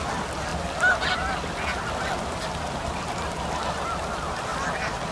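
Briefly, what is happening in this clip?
A large flock of snow geese calling continuously: a dense chorus of overlapping honks, with a few louder, nearer calls standing out now and then.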